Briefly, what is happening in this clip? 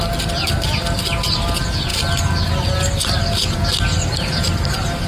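Large kitchen knife cutting and scraping boiled pork on a wooden chopping board.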